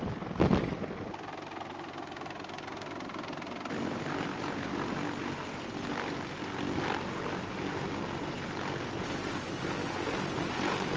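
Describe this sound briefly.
CH-53E Super Stallion heavy-lift helicopter hovering close by, its three turboshaft engines and big main rotor running in a steady heavy rumble.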